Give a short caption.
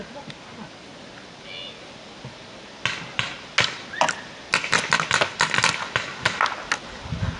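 Paintball markers firing.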